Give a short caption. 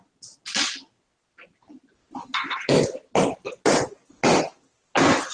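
A person moving about in a small room.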